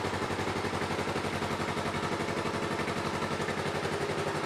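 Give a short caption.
2007 Kawasaki Vulcan 500 LTD's parallel-twin engine idling through an aftermarket exhaust, a loud, steady run of rapid exhaust pulses.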